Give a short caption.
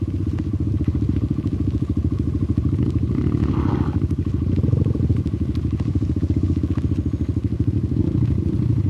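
Small single-cylinder trail motorcycle engine running at steady low revs while riding, loud and close from the camera's own bike.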